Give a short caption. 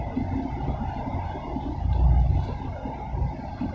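Wind buffeting the microphone in irregular low rumbles, over a steady distant hum.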